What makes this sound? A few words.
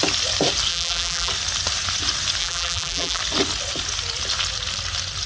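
stir-frying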